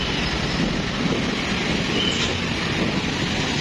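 Road traffic at a busy junction: a steady, heavy rumble of engines and tyres from a truck and many motorcycles passing close by.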